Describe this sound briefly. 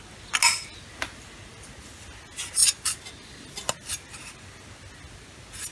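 Thin aluminium sheet cut into strips, crackling and clicking as it is flexed and handled.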